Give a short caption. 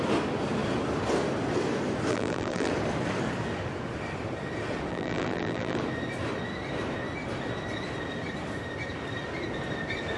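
Train cars rolling past at close range with clacking wheels.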